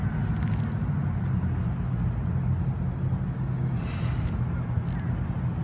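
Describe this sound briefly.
A person breathing hard while holding a deep squat.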